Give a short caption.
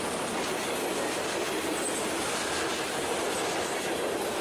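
Freight train cars (tank cars and covered hoppers) rolling past close by: a loud, steady rush of steel wheels on rail with a regular clatter throughout.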